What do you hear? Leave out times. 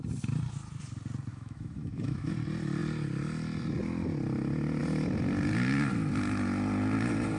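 Off-road dirt bike engine revving on a dirt track, the revs rising and falling over and over as the rider works the throttle and gears.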